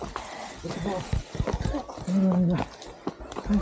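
Footsteps in sandals on a dirt trail, an irregular series of light slaps and clicks, with people's voices.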